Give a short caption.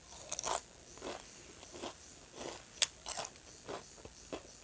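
Eating: crisp, irregular crunching as fried papad is bitten and chewed, mixed with chewing of rice and chicken, with several denser bursts of crunching through the stretch.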